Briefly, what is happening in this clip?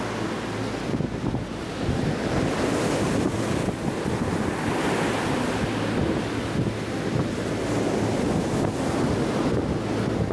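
Ocean surf washing and breaking on a sandy beach, with wind.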